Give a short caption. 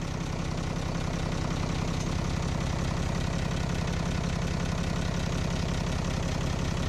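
Nissan Diesel FE6 inline-six diesel engine of a UD Trucks Condor idling steadily, heard close up in the open engine bay, with the usual diesel clatter.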